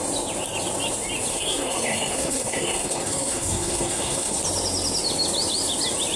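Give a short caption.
Small birds chirping and singing, with quick runs of descending notes that come round again.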